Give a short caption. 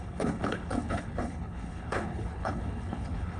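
Irregular sharp clicks and knocks of hands handling parts, clips and wiring on a motorcycle frame.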